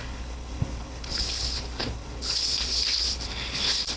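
Scratchy rustling of paper being handled, in three short bursts about a second apart.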